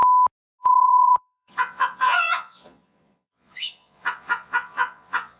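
Two long, steady bleeps like a censor tone, then chicken clucking in two runs, the second a fast string of short clucks.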